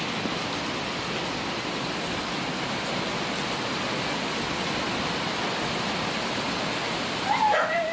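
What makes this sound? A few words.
dog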